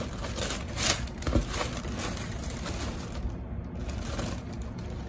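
Grey tissue paper crinkling and rustling in uneven bursts as hands pull it apart over shoes in a shoebox. The loudest crackle comes about a second in.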